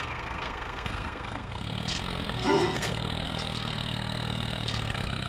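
Tractor engine sound running steadily at a low idle-like rumble, with two short squeaks that rise and fall in pitch, about three seconds apart.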